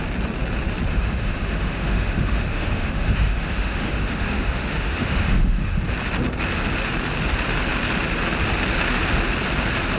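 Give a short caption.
Heavy rain on a car at highway speed heard inside the cabin: a steady wash of rain and tyre spray over a rumbling, uneven low end of road and wind noise from the thunderstorm's gusts.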